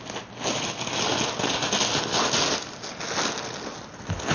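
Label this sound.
plastic bag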